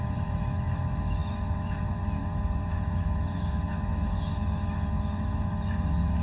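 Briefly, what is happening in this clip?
Steady low hum and rumble of background noise, with a few faint steady tones above it and no distinct sound events.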